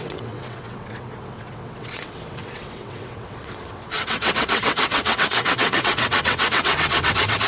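A handsaw cutting through a small, dry dead-wood stick. It starts about three and a half seconds in, after some quiet handling of the wood, and goes in quick, even strokes.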